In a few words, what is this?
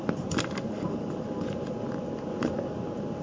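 kitten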